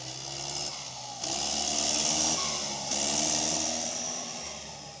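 Turbocharged Mahindra 585 tractor's four-cylinder diesel engine running under load while driving a rotavator through the soil. It grows loud with a strong hiss about one and a half seconds in as the tractor comes close, wavers in pitch, then fades near the end.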